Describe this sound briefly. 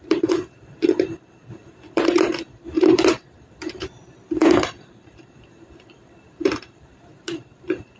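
Crunching bites and chewing of a brittle white chalky block sold as 'Black Star'.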